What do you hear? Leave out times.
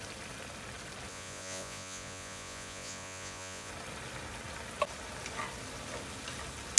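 Vegetables sizzling steadily in a hot wok as they are stir-fried with wooden chopsticks, with sharp clicks of the chopsticks against the pan.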